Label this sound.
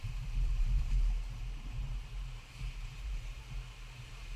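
rapid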